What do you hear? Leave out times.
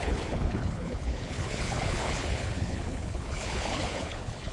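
Wind buffeting the microphone, with small waves washing softly onto the sand a couple of times.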